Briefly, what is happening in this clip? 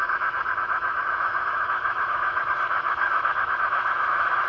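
N-scale model steam locomotive and its freight cars running along the track past the microphone.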